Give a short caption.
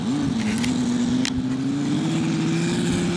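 Moki 150 cc five-cylinder radial engine of a giant-scale RC model airplane opening up to full throttle for takeoff.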